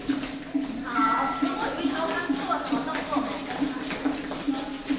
Community Theatre courses, On the square in the temple chanting, Rainy Day